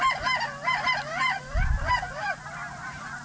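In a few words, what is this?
sandhill crane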